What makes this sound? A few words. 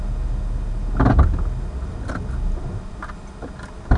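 car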